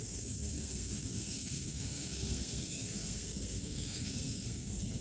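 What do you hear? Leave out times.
Low, uneven rumble with a steady hiss, like wind buffeting the microphone; no distinct tool or work sounds stand out.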